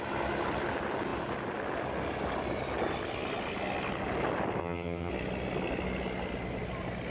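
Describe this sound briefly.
A river cargo boat's engine running steadily as the boat passes close through the sluice, over churning, rushing water.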